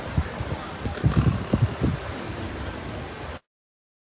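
Wind buffeting the microphone in uneven low gusts on an open ship's deck, cutting off suddenly about three and a half seconds in.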